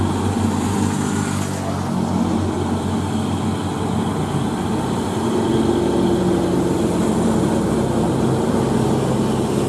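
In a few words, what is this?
truck engine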